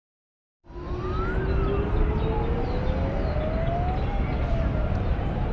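City ambience: sirens wailing, their pitch slowly rising and falling, over a low steady rumble. It starts suddenly about half a second in, out of silence.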